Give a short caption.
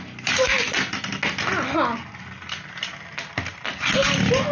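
Beyblade spinning tops clacking and rattling against each other and against a plastic tray: an irregular run of sharp plastic-and-metal clicks and knocks.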